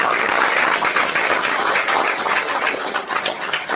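Audience applauding: dense clapping from many hands, easing off slightly toward the end.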